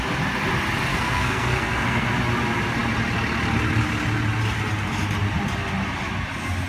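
Endeavour diesel railcar set rolling slowly past close by as it arrives at the platform: a steady low engine hum under the rumble of its wheels on the rails, easing off a little near the end.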